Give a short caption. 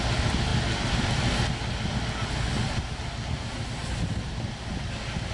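Wind buffeting the microphone in a steady low rumble over a hiss of rain.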